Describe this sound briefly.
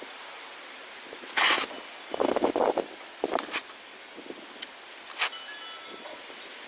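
Foam brush spreading contact cement over a plastic panel: short, irregular scratchy strokes with quiet gaps between.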